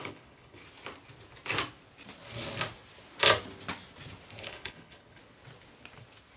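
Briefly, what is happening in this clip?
Rope being pulled, rubbed and knotted against a wooden frame: irregular rubbing and rustling with scattered soft knocks.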